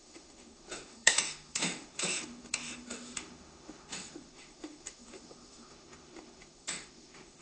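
Metal spoon and fork clinking and scraping against a ceramic plate while scooping corn kernels. The loudest clatter comes about a second in, followed by a run of quicker clicks and then scattered single taps.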